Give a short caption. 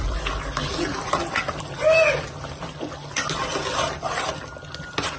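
Chicken breast bhuna being stirred in a cooking pot: irregular clicks, knocks and scrapes of the spoon against the pan, over the low bubbling of the chicken cooking in its own released water.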